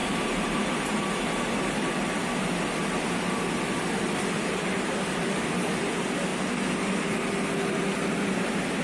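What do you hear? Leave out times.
Kochi Metro train pulling in to the platform.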